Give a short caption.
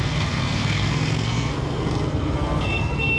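Motorcycle and car engines running in a steady low rumble as a group of motorcycles rides slowly past.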